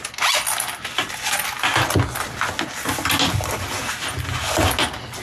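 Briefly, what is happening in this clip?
Zipper on a 1000D Cordura nylon organiser pouch being run in a series of short irregular pulls, mixed with the scrape and rustle of the stiff nylon being handled and pushed at.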